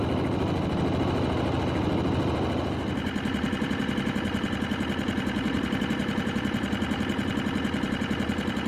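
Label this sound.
boat engine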